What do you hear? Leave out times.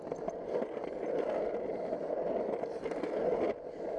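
Skateboard wheels rolling over rough concrete, a steady loud grinding rumble with small clicks where the wheels cross cracks and joints.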